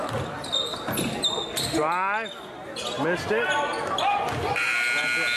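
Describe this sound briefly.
Indoor basketball game: players calling out, a ball bouncing on the hardwood and sneakers squeaking as they run.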